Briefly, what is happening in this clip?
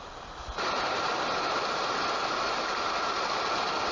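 River rapids rushing over boulders.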